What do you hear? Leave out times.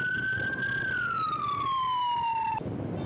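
A siren wailing: one tone that glides slowly down and up.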